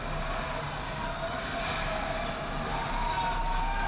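Ice rink ambience during hockey play: a steady rumble of the arena with faint scraping and clatter of skates and sticks on the ice. A thin steady tone sets in about three seconds in.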